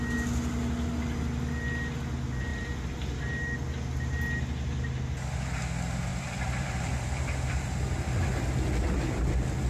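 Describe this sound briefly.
Diesel engines of CSX rail maintenance-of-way machines running.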